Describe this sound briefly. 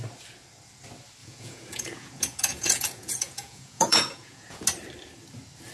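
Stainless-steel cookware and utensils being handled.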